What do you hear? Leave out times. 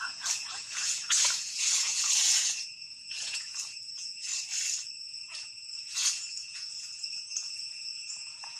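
A steady, high-pitched insect chorus.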